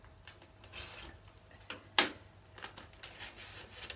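Light clicks and rustling of a plastic bag as wooden pencils are pulled out of a water-filled Ziploc bag and set down on a plastic tray, with one sharper click about two seconds in.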